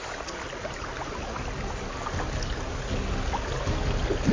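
Shallow, stony stream running, with water swishing and splashing around legs wading through it; the sound grows steadily louder.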